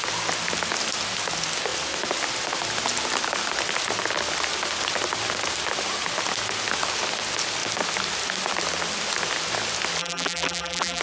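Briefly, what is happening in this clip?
Rain falling on forest leaves.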